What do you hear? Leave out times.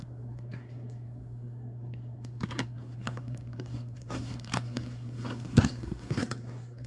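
Fingers picking, scraping and tearing at a cardboard shipping box.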